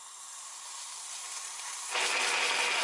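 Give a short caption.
Live steam three-cylinder garden railway locomotive under steam: a quieter steady hiss.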